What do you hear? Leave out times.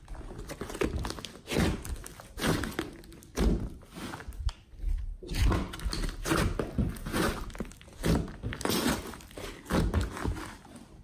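Hands squeezing, pressing and pulling apart a large lump of thick slime mixed with clay and glitter, making irregular bursts of sticky crackles, pops and squelches.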